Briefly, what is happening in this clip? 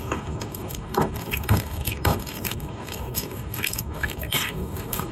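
Metal potato masher knocking and scraping against a ceramic bowl as it crushes roasted dried chillies with salt.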